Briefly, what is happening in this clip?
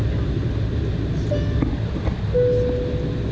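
Cabin noise of an Embraer E190 taxiing: its GE CF34-10E turbofans running at low taxi power as a steady low drone, with light knocks and rattles from the cabin.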